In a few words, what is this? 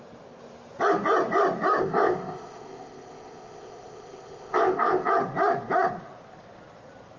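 dog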